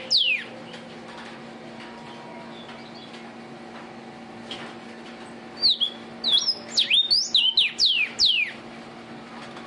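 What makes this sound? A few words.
cardinal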